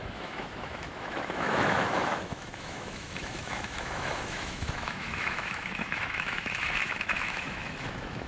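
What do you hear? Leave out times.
Skis carving on a groomed piste.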